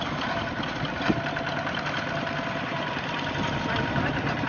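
Single-cylinder diesel engine of a two-wheel walking tractor chugging steadily in a rapid even rhythm as it hauls a trailer loaded with rice sacks.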